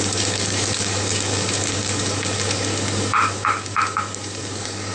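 Chopped onion sizzling in a nonstick frying pan as it is stirred with a wooden spatula; the onion is fried golden and done. About two-thirds through come four quick ringing taps of the spatula against the pan.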